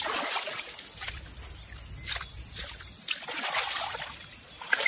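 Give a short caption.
Shallow muddy stream water splashing and sloshing as hands and legs move through it, in irregular bursts of splashes, over a low rumble.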